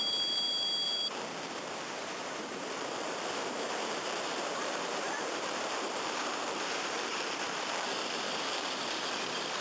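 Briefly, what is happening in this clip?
Airflow buffeting the microphone during a paragliding flight: a steady loud rush.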